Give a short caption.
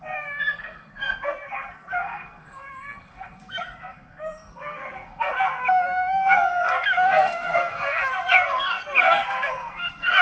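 A pack of rabbit dogs baying in full cry as they run a rabbit's trail.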